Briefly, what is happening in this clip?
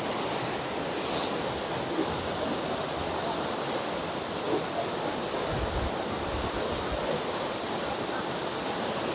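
Waterfall in strong monsoon flow crashing into its plunge pool: a steady, dense rush of falling water.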